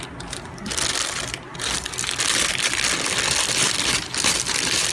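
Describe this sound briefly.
Clear plastic bag crinkling as hands handle and unwrap a small motor unit inside it.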